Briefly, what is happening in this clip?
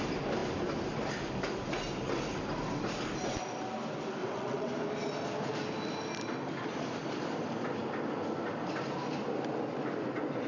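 A Scarborough RT Mark I ICTS linear-motor train pulls out and runs past close by. It makes a steady rumble of steel wheels on the rails.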